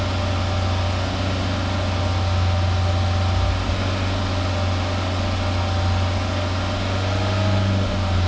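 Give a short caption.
Exhaust of a 1.3-litre Toyota 2SZ-FE inline-four engine running at a steady idle, heard at the tailpipe with a deep even hum. It is running just after a WAKO'S RECS intake-cleaner treatment, still burning off the cleaner in heavy white exhaust smoke.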